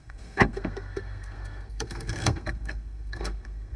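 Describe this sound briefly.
Sharp thumps and pops from the car's speakers as a VW RNS 510 radio/nav unit keeps rebooting in a startup loop.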